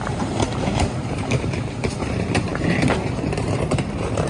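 Footsteps on stone paving at an even walking pace, a sharp step about every half second over a steady low outdoor rumble.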